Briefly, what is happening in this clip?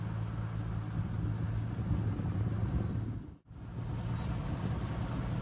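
Vehicle engine running steadily at low speed, heard from inside the cabin while driving along a muddy dirt track.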